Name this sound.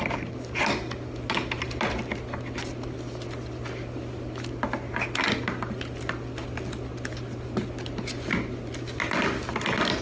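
toy blocks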